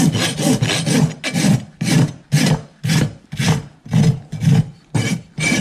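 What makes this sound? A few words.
hoof rasp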